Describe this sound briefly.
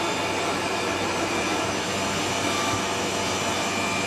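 HG-1325AH3 CNC router running, its drilling head boring holes in a board: a steady machine whine with several held tones over the cutting noise.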